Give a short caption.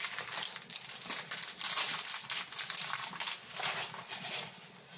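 Plastic-film-covered diamond painting canvas crinkling and crackling as it is folded, rolled up and handled in its plastic wrapping, in irregular bursts.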